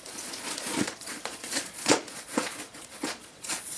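Scissors slicing through the packing tape along a cardboard box's seam: a string of short, irregular crinkling rips of tape and cardboard, about one every half second.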